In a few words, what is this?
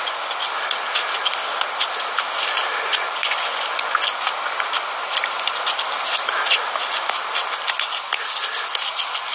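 wood scraping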